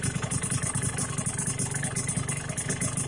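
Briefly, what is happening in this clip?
Yamaha RX-King's air-cooled two-stroke single-cylinder engine running at idle, just after a rebuild with a rebored cylinder block and new liner.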